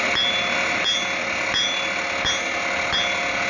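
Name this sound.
hammer and anvil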